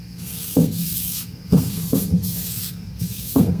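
A cloth rag wiping back and forth across a black walnut board, a scratchy hiss in several strokes with short pauses between them, and a few light knocks of the hand on the board.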